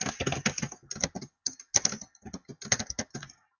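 Typing on a computer keyboard: a quick, uneven run of keystrokes with a few short pauses.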